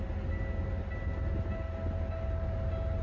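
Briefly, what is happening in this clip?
Diesel engine of a 2012 Kenworth W900L semi truck running steadily, heard from inside the cab as a deep, even rumble with a steady whine over it.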